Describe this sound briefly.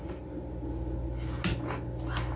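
Light clicks and taps of hands handling a silicone soap mould and soap embeds.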